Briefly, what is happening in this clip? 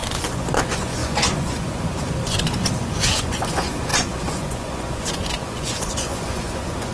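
Pages of a paper product manual being handled and turned: faint, scattered paper rustles and flicks.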